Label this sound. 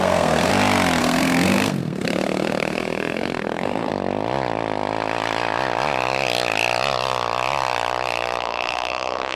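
dirt bike engine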